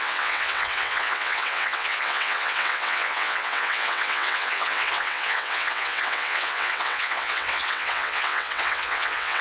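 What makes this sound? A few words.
applause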